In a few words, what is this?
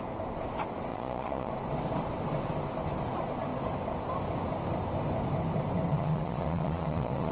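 light-rail train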